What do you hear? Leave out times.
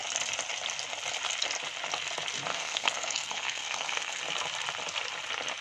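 Sabudana vadas deep-frying in hot oil.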